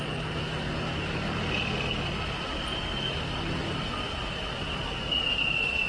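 Harley-Davidson Heritage Softail V-twin engine running steadily while riding, mixed with wind and road rush on a bike-mounted camera. A thin, steady high whine runs underneath and grows a little stronger near the end.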